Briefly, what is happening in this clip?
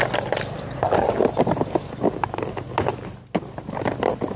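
Hard plastic fishing lures and hooks clicking and rattling in a clear plastic tackle box as hands rummage through it.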